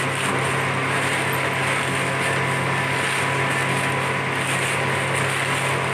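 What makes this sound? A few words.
chilli grinder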